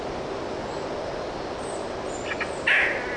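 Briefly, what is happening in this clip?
Outdoor natural sound recorded with the picture: a steady insect-like hum.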